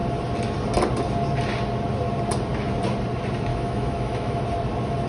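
A steady low mechanical hum with a few light clicks and knocks: one about a second in, two more a little before and after the three-second mark.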